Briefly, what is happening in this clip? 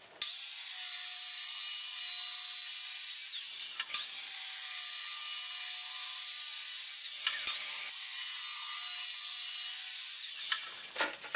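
Power saw cutting through a sheet of expanded PVC laid over foam board.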